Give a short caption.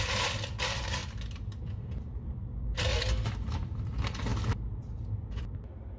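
Parchment paper crinkling and rustling as it is folded and pressed into a metal air fryer basket, in two stretches.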